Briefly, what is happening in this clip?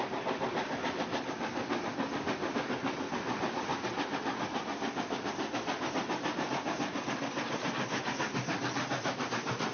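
Steam locomotive whistles.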